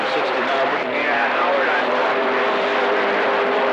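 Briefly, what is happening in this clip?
CB radio receiver hissing with steady band static, with faint garbled voices of distant stations and a few steady heterodyne whistles under the noise.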